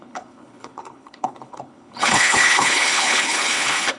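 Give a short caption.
Drill-driver with a Phillips bit running in three short bursts, backing out the screws of a guitar's bridge plate, with small clicks of handling between bursts.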